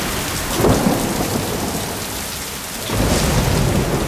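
Thunderstorm: steady rain with thunder, a sharp thunderclap about a second in and a low rumble building again after about three seconds.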